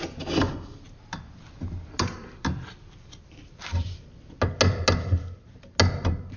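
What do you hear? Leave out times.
Copper pipe and fittings being handled and fitted together: irregular clicks and knocks of metal on metal and on wood.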